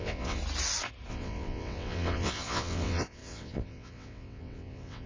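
A car tyre rolling over and crushing brittle objects, with crackling and snapping in two spells over the car's low rumble. The rumble stops about three seconds in, and a single sharp pop follows just after.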